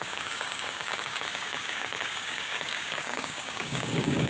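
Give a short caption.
Rain falling on river water and leaves, a steady hiss full of fine drop ticks.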